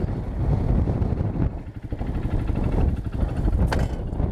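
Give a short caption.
Wind buffeting a helmet camera's microphone.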